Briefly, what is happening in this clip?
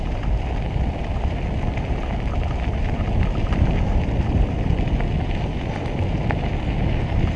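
Mountain bike riding along a dirt and gravel trail: steady rush of wind on the microphone over the rolling crunch of the tyres, with scattered small clicks.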